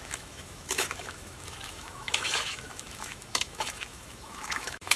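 A spoon stirring a pot of fish soup: liquid sloshing, with a few short knocks and splashes at irregular intervals as the seasoning is mixed in.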